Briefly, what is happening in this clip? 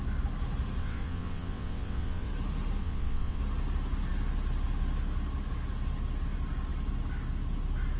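2019 Lexus ES350's 3.5-litre V6 idling steadily, heard from inside the cabin, with the car in reverse and standing still.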